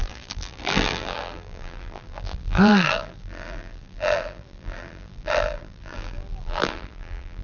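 A person breathing hard and gasping in short bursts, with one short voiced cry about two and a half seconds in, and a sharp click near the end.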